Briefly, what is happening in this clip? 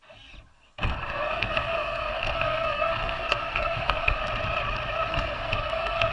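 Large battery-powered RC 4x4 truck's motor and gears whining steadily under throttle, picked up by a camera riding on the truck, over a low rumble from the chassis.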